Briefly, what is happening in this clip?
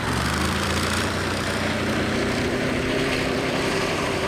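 BRDM-2 armoured car's V8 petrol engine running under load, a steady low drone, as the vehicle swims and drives up out of the water.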